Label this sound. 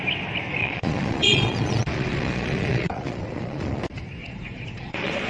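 traffic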